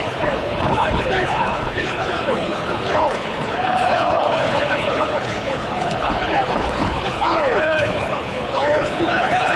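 Sports-hall hubbub of many voices calling out during a kickboxing bout, with two dull thuds from the fighters in the ring, about half a second in and again about six and a half seconds in.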